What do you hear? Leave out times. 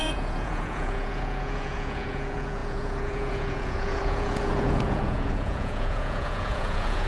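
Street traffic with a steady engine hum that holds one tone, as a city bus waits at the kerb.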